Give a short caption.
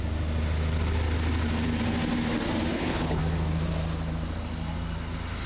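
A log truck's diesel engine hum grows steadily louder as the truck approaches and passes.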